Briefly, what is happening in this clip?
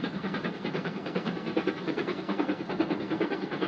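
Steam locomotive hauling a train away into the distance, its rapid exhaust beats slowly fading and growing duller.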